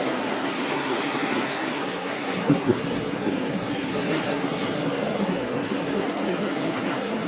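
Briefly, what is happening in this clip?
Shallow surf washing up a flat sand beach: a steady hiss of small waves and foam.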